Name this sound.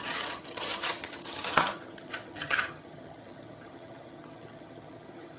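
plastic packaging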